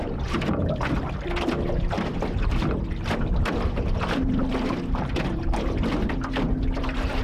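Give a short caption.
Small lake waves slapping and splashing against the hull of an aluminium canoe in quick, irregular strokes, over a steady low rumble of wind on the microphone.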